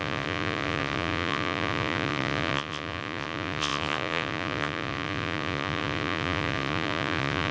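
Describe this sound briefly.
Steel ladle stirring chunks of pork and potato in an aluminium pressure cooker, knocking sharply against the pot about half a dozen times, over a steady hum.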